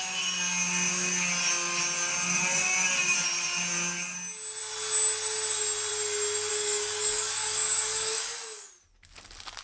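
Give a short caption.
Dremel rotary tool running at high speed, a steady whine that shifts pitch a couple of times as its small abrasive point grinds the steel inside a hole in a hatchet head.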